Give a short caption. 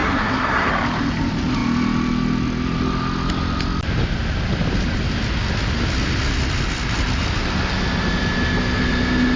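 MZ ETZ 250's single-cylinder two-stroke engine under way, its pitch rising and falling with throttle and gear changes.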